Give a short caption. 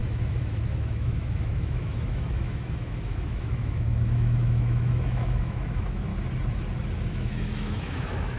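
Car driving on a wet, slushy road, heard from inside the cabin: a steady low engine hum under the hiss of tyres on slush.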